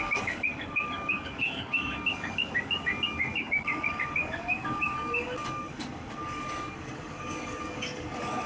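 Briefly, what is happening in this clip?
Industrial yard ambience.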